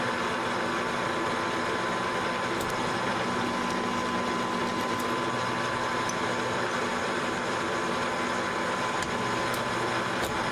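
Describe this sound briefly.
Grizzly G4003G metal lathe running with its gear train engaged, cutting a 3/8-16 thread in a steel bolt with a threading insert. A steady mechanical whine with a few faint ticks.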